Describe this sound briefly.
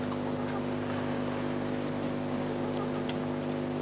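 A steady low hum with a hiss over it, with a few faint taps scattered through it.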